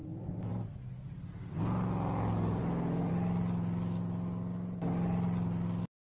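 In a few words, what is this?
vehicle engine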